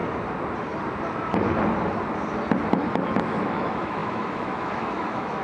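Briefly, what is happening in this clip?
Aerial fireworks shells bursting: a steady wash of crackling and rumble.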